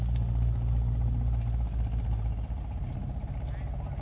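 A motor running steadily with a low hum of even tones, its deepest notes dropping away a little past halfway.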